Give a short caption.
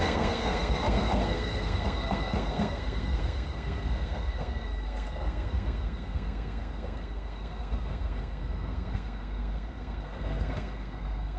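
Northern Class 333 electric multiple unit passing close by on the rails.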